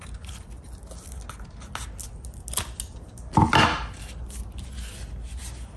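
Scissors snipping off dead, rotted orchid roots at the base of the stem: scattered small clicks and cuts, with a louder sharp clack near three and a half seconds in.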